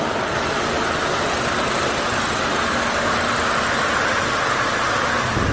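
Steady mechanical noise of a truck assembly hall: an even hiss and hum with no distinct beats or tones. Near the end it turns lower and more rumbling.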